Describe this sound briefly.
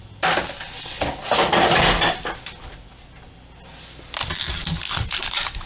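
Paper and foil packaging of a sports-card box being torn and crinkled in short bursts as the box is opened and its foil pack taken out and handled.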